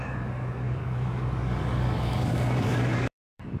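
Street traffic: a steady low engine hum with a rushing noise that swells in the middle as a motor vehicle passes. The sound cuts out briefly near the end.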